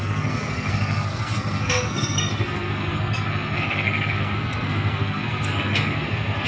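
Heavy diesel engine idling steadily, a low even hum, with a brief faint chirping about three and a half seconds in.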